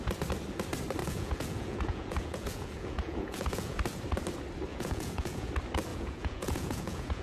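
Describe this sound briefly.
Aerial fireworks going off in a rapid-fire barrage.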